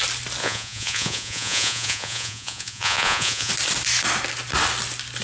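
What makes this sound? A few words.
plastic wrap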